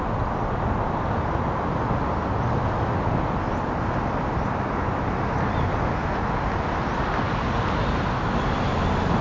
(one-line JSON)
{"title": "Montreal: Pullman street Tunnel - Pullman street Tunnel", "date": "2009-03-17 15:00:00", "description": "equipment used: Korg Mr 1000", "latitude": "45.47", "longitude": "-73.60", "altitude": "33", "timezone": "America/Montreal"}